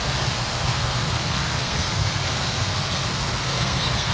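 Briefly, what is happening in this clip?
Outdoor garden ambience: a steady low rumble.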